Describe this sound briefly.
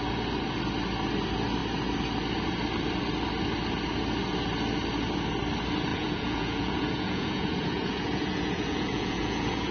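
Diesel engines of a Sonalika DI 740 III tractor and a JCB 3DX backhoe loader running steadily together while the loader fills the tractor's trolley with soil.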